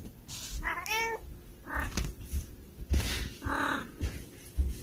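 A cat meowing three short times, about one, two and nearly four seconds in. A sharp tap or knock comes just after three seconds.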